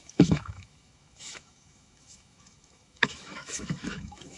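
Hand-picking Peru loofahs among the vines: a thump about half a second in, then quiet, then a run of rustles and crackles from leaves and stems being handled near the end.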